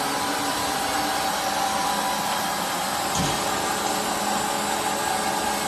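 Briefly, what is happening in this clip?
Steady whir and hum of a running CNC turning lathe, with a constant whine held at one pitch.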